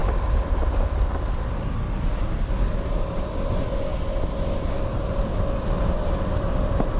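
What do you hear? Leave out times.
Steady road noise inside a moving vehicle at highway speed: a low rumble with a constant whine held at one pitch.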